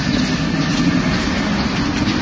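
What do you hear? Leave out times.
Metro escalator machinery running: a steady, continuous low mechanical rumble.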